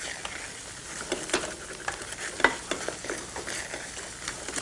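Wooden spoon stirring and scraping a thick paste of chickpea flour (besan) toasting in butter in a heavy-bottomed pan, with the butter sizzling. It is irregular scrapes and taps, a few louder than the rest. The constant stirring keeps the flour from sticking and scorching on the bottom as it darkens for laddu.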